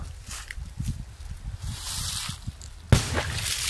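A Piromax Crash (PXP306) firecracker, a 1.2 g charge, goes off in shallow stream water about three seconds in: a single sharp bang.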